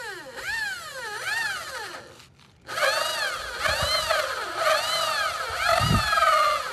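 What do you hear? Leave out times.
Corded electric drill boring into a wooden gate board to cut the hole for the lock.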